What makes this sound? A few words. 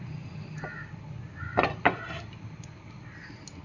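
crow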